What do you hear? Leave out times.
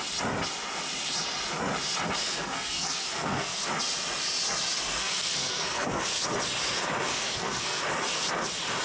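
Oxy-fuel torch flame hissing steadily as it heats a flat steel bar red hot for bending.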